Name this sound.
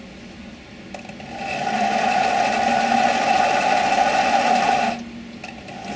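lathe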